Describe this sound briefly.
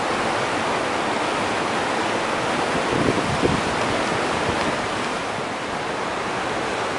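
Tall waterfall pouring down a rock face onto rocks below.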